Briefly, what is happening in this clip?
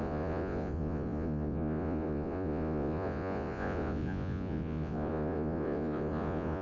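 Steady wind buffeting the microphone, with small waves washing onto the sand beneath it.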